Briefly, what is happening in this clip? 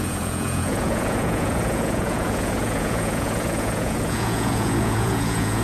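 Helicopter turbine engines starting.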